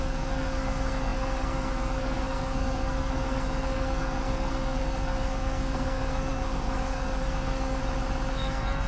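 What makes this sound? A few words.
truck engine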